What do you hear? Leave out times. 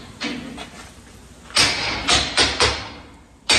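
Hammer blows on the steel yoke of a truck driveshaft held in a vise, driving the U-joint bearing caps out to remove the worn joint. A few light knocks of handling come first.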